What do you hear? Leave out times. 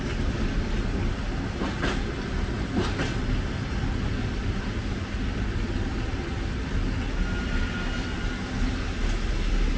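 Passenger railway cars rolling slowly along the track: a steady rumble broken by a few scattered clicks and knocks.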